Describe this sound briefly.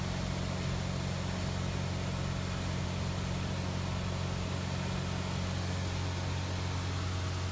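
Cessna O-2A's piston engine droning steadily, heard inside the cockpit in flight.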